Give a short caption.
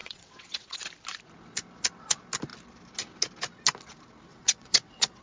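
Slime being squeezed and pressed by hand, including crunchy foam-bead slime.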